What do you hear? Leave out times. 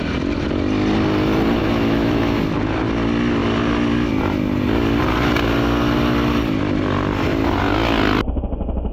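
Single-cylinder trail motorcycle engine running under throttle while riding, its pitch rising and falling as the throttle is opened and eased.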